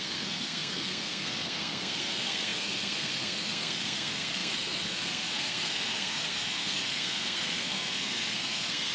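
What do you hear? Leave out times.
Shelled corn pouring from a hopper-bottom grain trailer's opened gate through a steel grate into an elevator's receiving pit.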